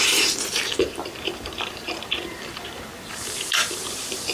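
Spicy instant ramen noodles being eaten: wet slurping and chewing, with small clicks throughout and one sharp click about three and a half seconds in.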